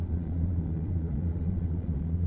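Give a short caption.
Steady low rumble with a faint hiss over it, unchanging throughout.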